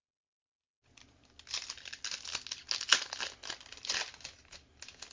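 Foil wrapper of a hockey card pack crinkling and tearing as it is opened by hand, in quick irregular bursts, starting about a second in.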